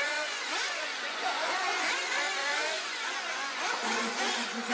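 Several 1/8-scale nitro RC buggy engines revving, their high-pitched whines overlapping and repeatedly rising and falling in pitch.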